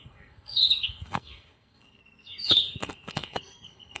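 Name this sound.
sparrow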